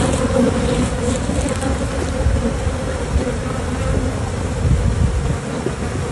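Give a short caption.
Many honeybees from a colony being cut out of its nest, buzzing in a steady hum.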